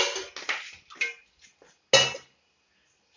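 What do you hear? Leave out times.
Metal ladle stirring mushy cooked rice and dal in an aluminium pressure cooker: wet, sloppy stirring with the ladle scraping and clinking against the pot in irregular strokes.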